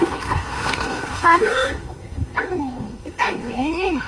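Water splashing as a small child slaps a muddy river's surface with his hands, through about the first two seconds. After that a young child's voice calls out in drawn-out cries that rise and fall.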